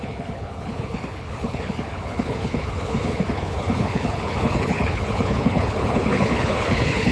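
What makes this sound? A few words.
train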